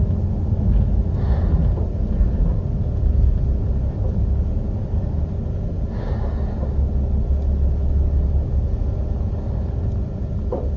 train approaching Puttgarden main station (there is only one).
as the train rolls off from the ferry, the motor roars, the rails ratter, and the conductor proves to be multilingual...